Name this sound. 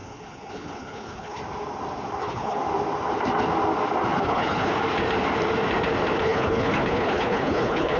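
train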